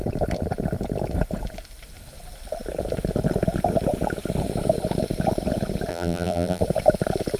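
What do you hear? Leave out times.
Muffled rushing and sloshing of sea water around an underwater camera held just below the surface and rocked by the waves.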